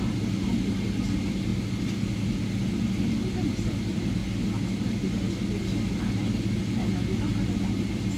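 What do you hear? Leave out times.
Steady low hum inside the cabin of a Boeing 777-300ER taxiing, with a faint high steady whine above it.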